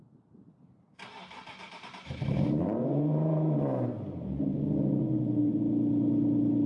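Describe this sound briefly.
Nissan 370Z's 3.7-litre V6 cold-starting through a custom 3-inch single side-exit exhaust.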